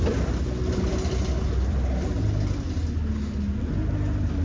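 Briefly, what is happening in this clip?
Cabin noise of a single-deck bus on the move: a steady low engine and drivetrain rumble, with a pitched whine that rises and falls several times as the bus speeds up and slows.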